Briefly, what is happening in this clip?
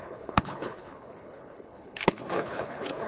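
Mad Ox Velociraptor 22-shot firework cake firing shot after shot.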